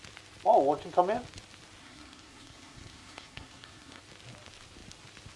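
A short spoken phrase about half a second in, then a faint hiss with a low hum and scattered small clicks and crackles.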